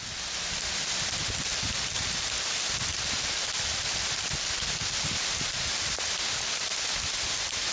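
Steady rain falling on trees and leaf litter, with scattered drops ticking and a few low thumps; it fades in from silence at the start.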